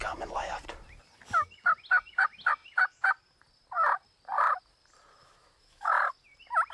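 Wild turkey yelping: a quick run of about seven yelps about a second in, then three longer, spaced-out calls and a short fast run of notes near the end.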